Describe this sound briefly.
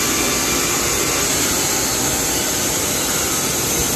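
Carpathian SMSA 110 semi-automatic horizontal band sawmill running: a loud, steady, unbroken noise with a strong high hiss.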